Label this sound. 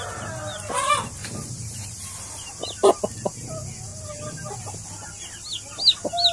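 chickens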